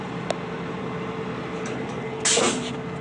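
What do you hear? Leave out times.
John Deere 450J crawler dozer's diesel engine idling steadily.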